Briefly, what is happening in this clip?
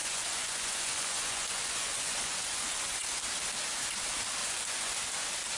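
Steady hiss of water, the stream-side ambience, with a few brief sharp clicks.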